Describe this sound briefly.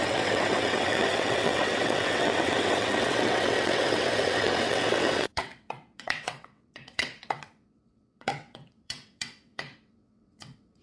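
Small electric blender running steadily, pureeing wet seasoning ingredients (peppers, turmeric, chili) into a paste.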